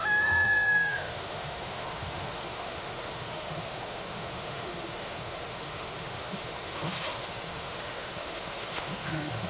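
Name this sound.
rooster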